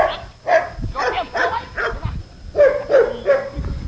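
A dog barking repeatedly, about two barks a second, with a short pause a little past the middle.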